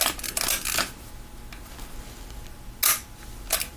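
Leica M3 cloth focal-plane shutter being cycled: the film advance lever is wound with a short run of ratcheting strokes in the first second, then the shutter fires with a single crisp click about three seconds in, followed by a lighter click. At this faster speed (1/60 and above) the shutter fires without the slow-speed governor's buzz.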